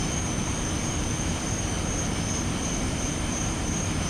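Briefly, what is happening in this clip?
Crickets chirping in a steady night chorus, a continuous high-pitched trill, over a faint low rumble.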